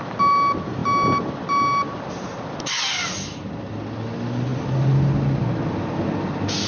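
Flatbed tow truck's reversing alarm beeping four times. About two and a half seconds in comes a short, loud hiss of air brakes as the truck stops. The engine then idles, and a longer hiss follows near the end.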